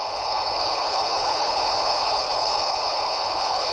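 Steady FM static hiss from a Yaesu VX-5R handheld transceiver's speaker, the open-squelch noise of a receiver hearing no signal on the AO-51 satellite downlink.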